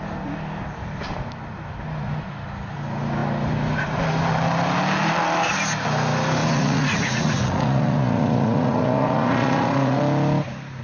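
Rally car engine revving hard through a tyre chicane, getting louder as it approaches and passes close by, its pitch repeatedly climbing under acceleration and dropping at gear changes. The sound cuts off suddenly near the end.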